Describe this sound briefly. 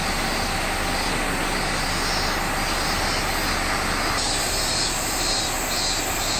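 A diesel railcar's engine running steadily at a small station. The sound shifts abruptly several times where the shots change.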